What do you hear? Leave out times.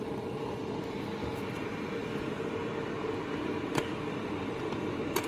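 Three light clicks of an electric kettle's stainless steel push-button lid being pressed, the button stiff and slow to spring the lid open, over a steady whooshing hum.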